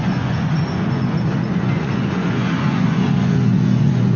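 Heavy road traffic: truck and car engines running at low revs in a slow-moving queue, a steady low hum that grows a little louder in the second half as vehicles move past close by.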